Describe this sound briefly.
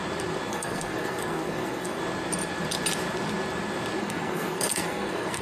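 A few light clicks over a steady faint hiss, around an aluminium pressure cooker of horse gram soaking in water.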